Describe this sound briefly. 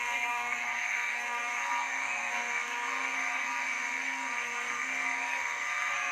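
Simplex fire alarm horns sounding continuously during a horn test, a loud, steady buzzing horn tone with no on-off pattern.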